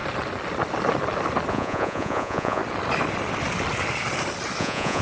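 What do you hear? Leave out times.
Steady rush of sea water and wind from a moving ship's bow, with wind buffeting the microphone and the noise swelling and easing.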